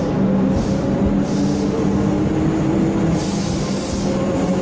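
Melbourne Metro electric suburban train moving along the platform: a steady electric hum with a faint tone that rises gently, and several short bursts of hiss, the longest about three and a half seconds in.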